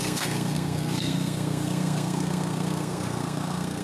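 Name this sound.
engine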